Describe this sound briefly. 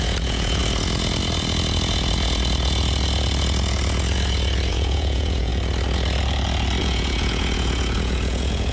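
A vehicle engine idling steadily with a low rumble.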